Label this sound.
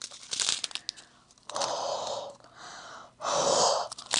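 blowing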